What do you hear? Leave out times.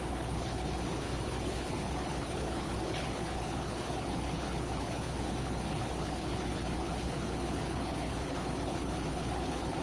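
Automatic car wash machinery running: the motors of its rotating red cloth brushes hum steadily while the brushes scrub over a van.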